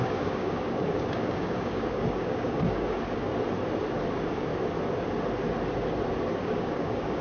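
Steady hiss of room noise, with faint rustles from a small paper gift bag being handled and a soft knock about two and a half seconds in as it is set down on a wooden table.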